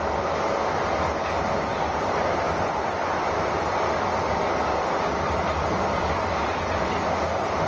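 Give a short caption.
Interior of a Calgary C-Train Siemens U2 light rail car running along the line: a steady rumble of wheels on rail.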